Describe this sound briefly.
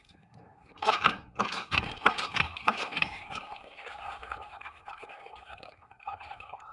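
Tap water running into a steel bowl of flattened rice (poha), splashing as the flakes are rinsed.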